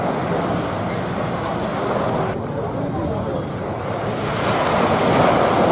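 Wind blowing across the camera microphone with sea noise beneath, a steady rushing that grows louder near the end.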